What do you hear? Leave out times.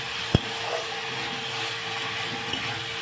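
Sliced onion and diced potato sizzling steadily in mustard oil in an iron kadhai.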